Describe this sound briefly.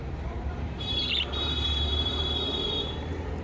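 A flock of budgerigars chirping and chattering continuously, with many short overlapping calls.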